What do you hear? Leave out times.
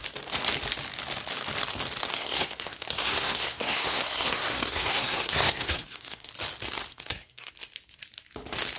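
Clear plastic wrapping crinkling as it is handled and pulled open.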